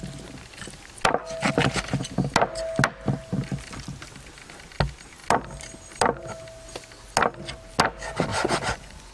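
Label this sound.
chopping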